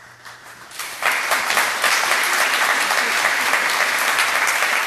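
Audience applauding: light clapping that swells about a second in, then dense, steady applause.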